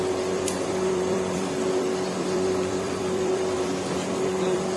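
Steady machine hum holding a constant low tone over a faint hiss, with one short click just under half a second in as a grease gun is worked on a pallet mover's link joint.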